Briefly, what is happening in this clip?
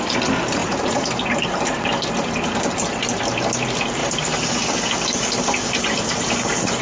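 Kitchen tap running a thin stream into a stainless-steel sink: a steady trickle and splash, with many small irregular drip ticks.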